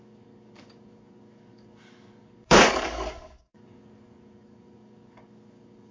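A single loud gunshot about three seconds in, its ringing tail dying away over about a second before cutting off abruptly.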